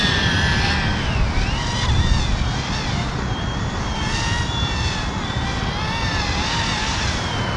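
Small electric RC helicopter flying, its motor and rotors making a whine that wavers up and down in pitch as the throttle changes, with gusty wind rumbling on the microphone.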